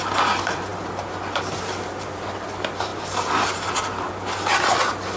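Cardboard rubbing and scraping as a small black cardboard box is slid open out of its sleeve, with a few light ticks and taps of handling; the rubbing is loudest about three and a half seconds and five seconds in.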